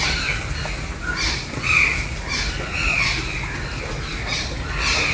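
Otters chirping and squeaking as they play-fight, a string of short, high, falling calls a few times a second.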